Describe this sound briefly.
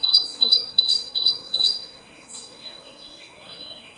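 Small birds chirping outdoors with short, high, sharp calls, scattered throughout.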